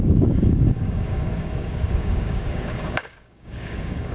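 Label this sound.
softball bat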